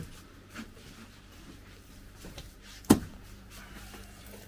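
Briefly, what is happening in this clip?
Handfuls of wet clay thrown into a glass terrarium.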